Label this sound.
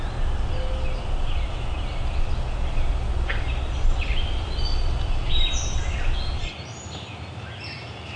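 birds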